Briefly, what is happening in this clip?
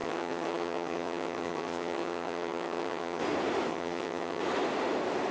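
Budd R32 subway train pulling out of an underground station and running past, its wheels clattering over rail joints as it gathers speed.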